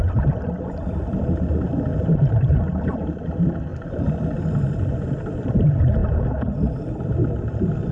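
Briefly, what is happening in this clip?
Underwater recording: a dense, muffled low rumble with bubbling and gurgling from a hookah diver breathing through a surface compressor's air hose, the hum of the boat's compressor or engine carried through the water.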